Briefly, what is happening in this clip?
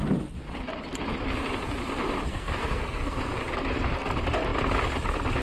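Downhill mountain bike riding fast down a dirt trail.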